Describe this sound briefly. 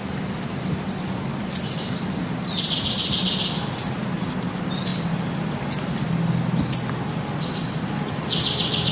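Birdsong: sharp high chirps and a short buzzy trill.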